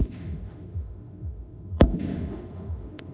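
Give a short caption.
Consumer fireworks going off in a series of sharp bangs.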